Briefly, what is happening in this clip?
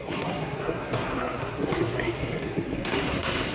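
Badminton rally play: sharp racket strikes on a shuttlecock at irregular intervals, ringing in a large, echoing gym hall, over a steady murmur of players' voices.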